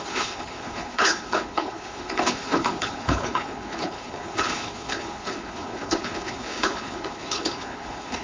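Scattered light clicks and taps of a screwdriver and hands working on the screws and metal case of a Synology DS1815+ NAS, with a sharper knock about a second in and a cluster of clicks and a dull knock around two to three seconds in.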